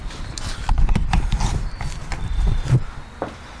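Handheld camera being carried across a garage and set down: irregular knocks, bumps and handling rumble, with footsteps.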